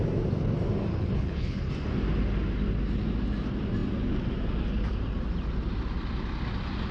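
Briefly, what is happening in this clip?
Road traffic.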